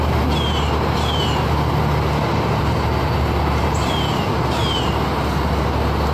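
A bird calling outdoors with short whistled notes that slide downward, four of them in two pairs, over a low steady rumble.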